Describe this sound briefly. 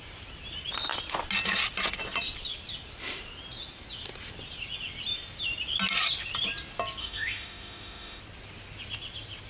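Scattered clinks and knocks of metal cooking utensils against a cast-iron skillet and cookware.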